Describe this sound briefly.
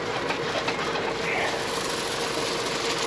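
The engine of an adzuki bean harvesting machine runs at a steady idle with a constant hum. Dry bean stems crackle and click as they are pulled by hand out of its drum, which has jammed with stems and stopped turning.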